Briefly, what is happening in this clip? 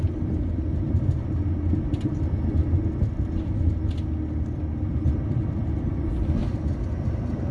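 Bombardier Challenger 350 business jet rolling slowly along the runway after landing, heard on board: a steady low rumble of its idling turbofans and the tyres on the pavement.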